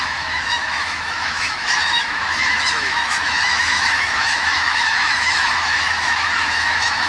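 A large flock of snow geese calling, a dense, steady din of many overlapping honking calls with no single bird standing out.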